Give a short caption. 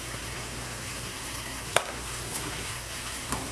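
Kitchen sink tap running steadily, an even hiss of water, over a constant low hum.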